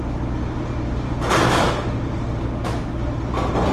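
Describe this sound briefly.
Steady hum and rush of a commercial kitchen's exhaust hood ventilation, broken by a few short clatters and knocks of kitchen work.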